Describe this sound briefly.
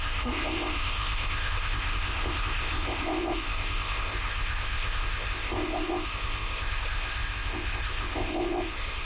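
Prusa i3 Mk2 3D printer running a print, its stepper motors driving the print head around each layer.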